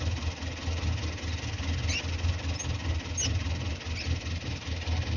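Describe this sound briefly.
Fiat 640 tractor's diesel engine running at a distance, a steady low pulsing rumble.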